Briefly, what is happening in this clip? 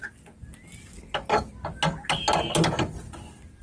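A John Deere tractor's hood being raised and propped open on its support rod: a series of clunks and metal knocks.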